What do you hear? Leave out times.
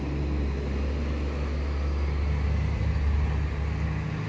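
Oversized-load trucks and their police escort driving past.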